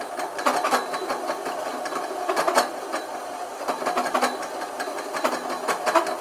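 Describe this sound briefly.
Small metal lathe running steadily, turning a copper pipe while a tool in the tool post works its surface.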